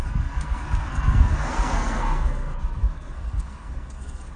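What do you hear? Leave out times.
Street traffic noise: a low, uneven rumble.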